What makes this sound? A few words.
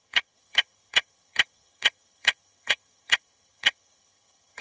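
click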